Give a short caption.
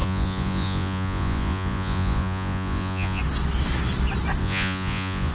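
Serama bantam chickens giving a few short, scattered clucks and calls over a steady low rumble.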